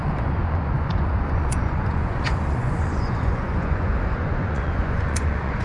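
Steady wind rumble buffeting the microphone, with a few faint clicks scattered through it.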